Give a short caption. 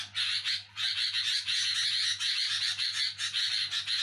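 Sooty-headed bulbul (kutilang) giving a noisy, rapid harsh chatter (nyerecet), almost unbroken with only brief pauses, over a faint low hum.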